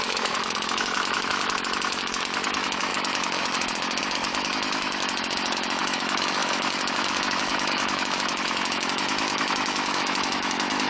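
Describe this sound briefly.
Stihl FS 56 RC string trimmer's small two-stroke engine running steadily.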